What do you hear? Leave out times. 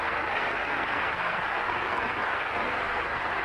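A large hall audience applauding steadily.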